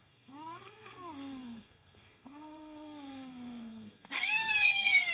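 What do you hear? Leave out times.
Two domestic cats caterwauling at each other in a fight standoff.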